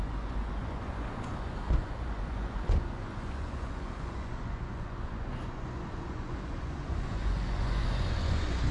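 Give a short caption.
Road traffic: a steady low rumble.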